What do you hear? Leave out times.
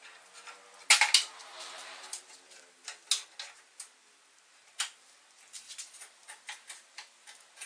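Clicks and clanks of a homemade pipe clamp being handled: its metal jaws knock and slide on the half-inch steel pipe.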